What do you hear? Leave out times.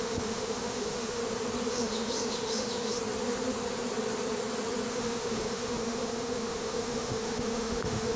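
Honeybees flying around a hive entrance, their wings making a steady, unbroken hum.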